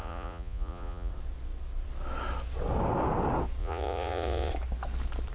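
A person sipping espresso from a cup and breathing out, in two breathy noise passages, with a few light clicks near the end over a low steady hum.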